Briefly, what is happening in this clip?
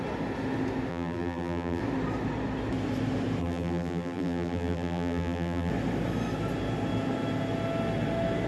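Electric S-Bahn train running in the station, with steady motor whines over the rumble of the train.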